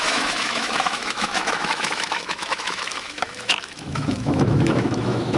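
Hot soup splashing and sloshing in a large steel stockpot as a plastic bucket is dipped into it and tipped. There is a run of crackling splashes, then a heavier, deeper slosh near the end.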